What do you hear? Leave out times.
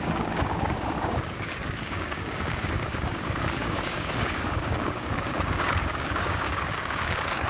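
Polaris RZR side-by-side driving along a dirt track: the engine running steadily under way, mixed with heavy wind noise on the microphone.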